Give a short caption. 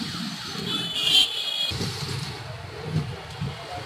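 Running noise of a train coach moving slowly along the rails: an uneven low rumble from the wheels and coach.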